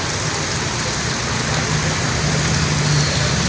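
A low, steady engine hum over faint background noise, growing louder over the last two seconds.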